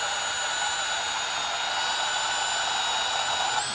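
DeWalt DCS377 Atomic 20V brushless compact band saw running steadily as its blade cuts through threaded rod (all-thread), with a steady high-pitched motor whine.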